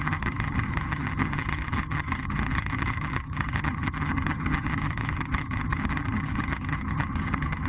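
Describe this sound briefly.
Steady rumble of wind and road vibration picked up by a GoPro Hero mounted on a moving road bicycle's handlebars. It is loudest in the low rumble and does not let up.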